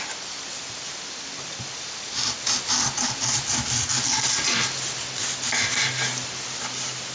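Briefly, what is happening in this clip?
Kitchen knife sawing through a mango's skin and flesh on a bamboo cutting board.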